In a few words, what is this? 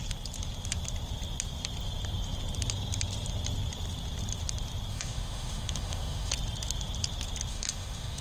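fire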